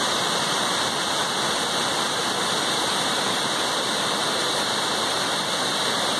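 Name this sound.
rapids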